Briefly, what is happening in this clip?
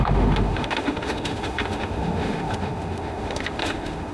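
Scattered light clicks and rattles of a wire and plastic engine-bay parts being handled while a power cable is routed and fastened under a car's hood.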